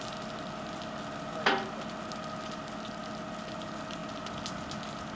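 Burning house crackling and hissing, with one sharp crack about one and a half seconds in, over a steady hum that cuts off suddenly near the end.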